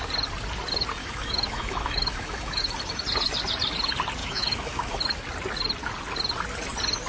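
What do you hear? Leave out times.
Rainforest ambience.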